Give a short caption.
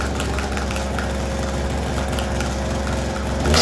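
Engine brush cutter idling with a light rattle.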